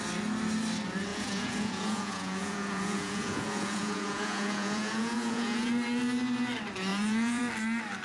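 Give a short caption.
Engines of several small open-cage dirt-track racers running at once, their pitch rising and falling as they rev up and back off through the corners.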